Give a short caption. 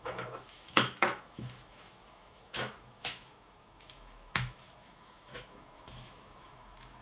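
Plastic K'nex rods and connectors being handled and snapped together.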